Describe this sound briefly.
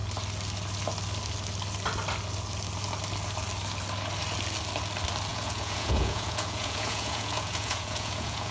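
Raw chicken pieces sizzling in hot oil with browned onions in a nonstick frying pan.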